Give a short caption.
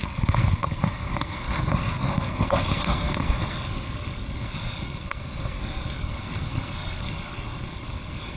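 Water rushing and splashing past a sailboat's hull under way, with a low wind rumble and a few sharp knocks.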